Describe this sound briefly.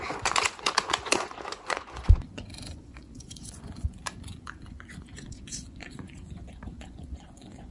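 A cat chewing and crunching a treat close to the microphone, with a low steady purr underneath.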